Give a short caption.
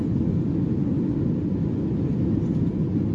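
Loud, steady rumble of an airliner's engines and airflow, heard from inside the passenger cabin.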